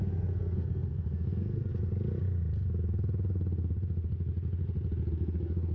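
Motorcycle engine running steadily at low revs, a rapid even pulsing beat with no revving up or down, heard from the bike's own onboard camera.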